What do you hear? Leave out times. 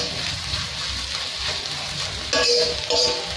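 Beaten eggs sizzling in hot oil in a steel wok while a metal spatula stirs and breaks them into crumbles.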